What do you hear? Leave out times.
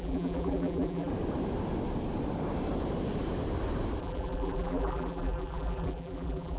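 Wind blowing across the microphone over steady breaking surf.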